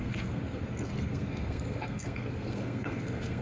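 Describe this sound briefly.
Eating rice and curry by hand from a steel plate: chewing, and fingers squishing and mixing rice on the plate, heard as scattered soft wet clicks over a steady background hiss.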